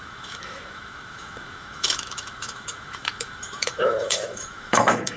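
Scattered metal clicks and clinks of pliers gripping and working a steel tape-measure spring, with a sharper click about four seconds in and a cluster of loud clicks just after five seconds.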